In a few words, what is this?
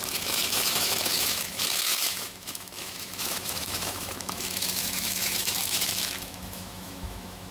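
food wrapping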